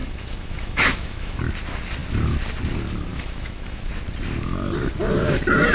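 Wild boar grunting while foraging, a short run of low grunts about two seconds in and a longer, louder bout with a squeal-like edge around four and a half to five and a half seconds in. A single sharp click about half a second in.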